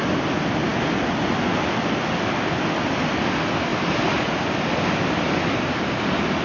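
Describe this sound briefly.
Ocean surf breaking and washing around a rocky sea stack, a steady rush of water.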